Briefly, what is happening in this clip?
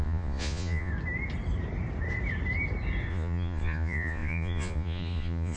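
Small songbirds chirping in the background, in short quick notes, over a steady low outdoor rumble. A few sharp clicks or taps stand out.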